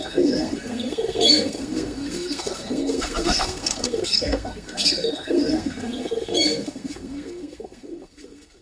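Pigeons cooing in a repeating rhythm, with a few small birds chirping higher up; it fades out near the end and goes quiet.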